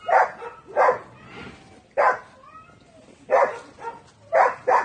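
Dog barking: about six short, sharp barks at irregular intervals.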